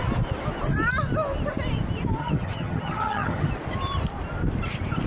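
Busy beach background: distant voices and short, high calls, over an irregular low rumble.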